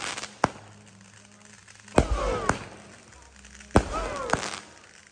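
Aerial fireworks bursting overhead: sharp bangs about every second and a half, mostly in pairs about half a second apart.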